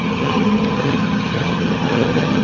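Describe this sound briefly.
Caterpillar D6R XL bulldozer's diesel engine running steadily under load.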